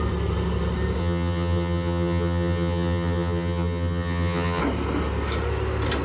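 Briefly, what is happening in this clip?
Heavy diesel engine of an excavator running steadily.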